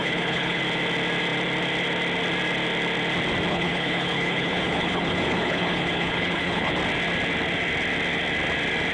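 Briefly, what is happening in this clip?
Align T-Rex 500 electric RC helicopter's brushless motor and rotor spooling up.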